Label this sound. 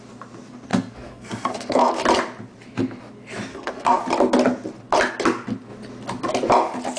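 stacking cups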